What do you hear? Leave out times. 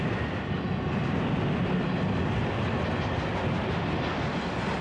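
Double-stack intermodal freight train rolling past: a steady rumble of wheels on rail with clickety-clack over the rail joints.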